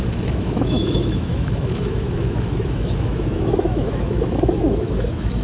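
Pigeons cooing in repeated short phrases over a steady low rumble, with a few faint high chirps.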